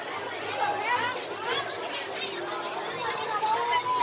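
Busy chatter of several voices talking over one another, children's high voices among them.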